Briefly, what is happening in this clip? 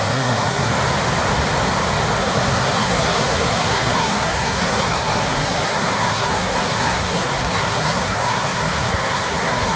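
Ocean surf washing in over a rocky boulder shore: a steady, even rush of waves with no single standout break.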